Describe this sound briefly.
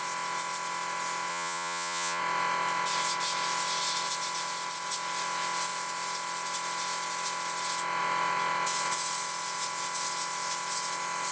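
Electric air blower running steadily, a strong rush of air with a steady motor whine, blowing over wet camcorder circuit boards to dry them; the rush of air shifts in strength a few times as it is moved across the boards. It is preceded by a brief stretch of brushing.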